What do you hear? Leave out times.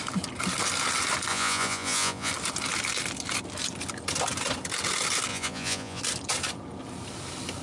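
Paper fast-food packaging crinkling and rustling as it is handled, in uneven bursts.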